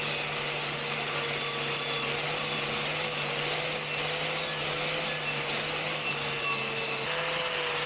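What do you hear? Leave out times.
Angle grinder with a flap disc running, its motor whine dipping and wavering in pitch as the disc is pressed onto the cut edges of a metal plate to dress them smooth.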